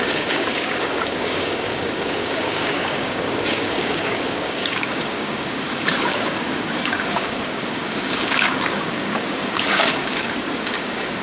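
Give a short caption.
Shallow muddy stream water stirred by a wading person groping with his hands for fish: irregular small splashes and sloshing over a steady trickle of water, with a few sharper splashes scattered through.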